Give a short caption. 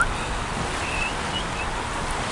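Steady outdoor rumble and hiss, like wind on a microphone.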